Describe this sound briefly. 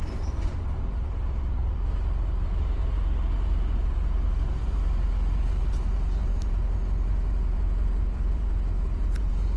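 ADL Enviro400 double-decker bus heard from on board: a steady low engine and road rumble while it drives.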